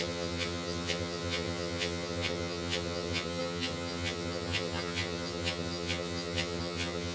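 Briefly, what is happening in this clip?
Bucket milking machine running on a cow: the pulsator clicking in a steady even rhythm over the constant hum of the vacuum pump.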